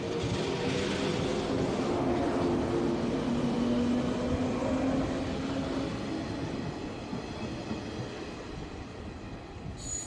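JR 115-series electric train accelerating away from a station, its motors and gears humming with a slowly shifting pitch over the rumble of the wheels, a few clicks of wheels over rail joints early on. The sound fades as the train draws away, and near the end a high-pitched wheel squeal begins.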